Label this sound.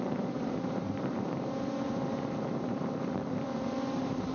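drone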